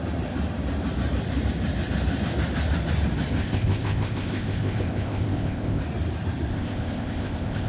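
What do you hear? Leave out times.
Freight train of tank cars rolling steadily past on the rails.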